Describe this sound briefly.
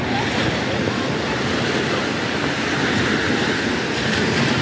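Small Black Sea waves washing onto a sandy beach in a steady surf noise, with wind buffeting the microphone.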